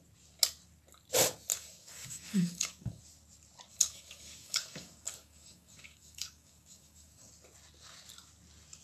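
Close-up eating sounds of someone chewing pizza: scattered sharp mouth clicks and smacks, one short hum about two and a half seconds in, and a paper napkin wiped across the mouth.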